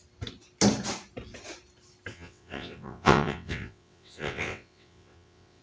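A few irregular, sharp clunks and knocks of handling noise at a workbench, over a faint steady hum.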